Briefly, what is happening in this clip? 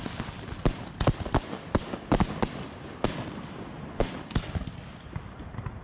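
Professional fireworks display: aerial shells bursting in a long series of sharp bangs, some in quick clusters, each trailing off in an echo.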